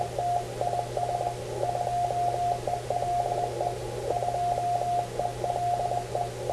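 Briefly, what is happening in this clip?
Morse code (CW) received on the 40 m band through an Icom IC-7300: a single tone of about 700 Hz keyed on and off in dots and dashes at about 20 words per minute. It sits over band hiss narrowed by a 500 Hz filter, with a steady low hum beneath.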